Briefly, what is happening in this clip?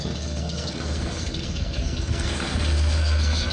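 Water splashing and dripping as a wet plastic tarp is hauled up out of a river against the side of a wooden boat, over a steady low hum and birds chirping.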